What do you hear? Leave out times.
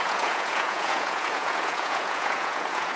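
Audience applauding.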